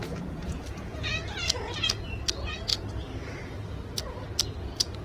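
Kitten mewing in a quick run of high calls about one and a half seconds in, followed by several sharp clicks.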